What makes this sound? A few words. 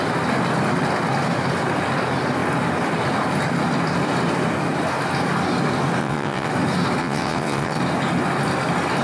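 sea waves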